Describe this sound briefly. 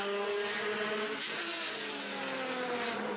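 Lamborghini Murciélago R-SV GT1 race cars' V12 engines revving hard as they pass, the pitch climbing and falling again and again with throttle and gear changes.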